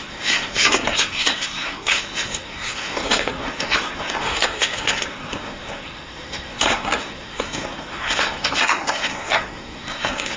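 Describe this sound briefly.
Kittens batting a ball around a plastic ball-track toy: irregular clicks and knocks of the ball and paws against the plastic track, with scratchy rustling of paws and claws, busiest in a few flurries.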